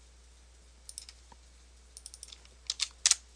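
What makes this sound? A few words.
computer keyboard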